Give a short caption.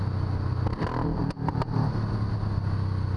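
Porsche 718 Cayman GTS's turbocharged 2.5-litre flat-four engine heard at the sports exhaust tailpipes under hard acceleration. The engine note climbs in rising sweeps, again and again, as it is run up through the gears to about 7,000 rpm. Short sharp cracks come at the gear changes.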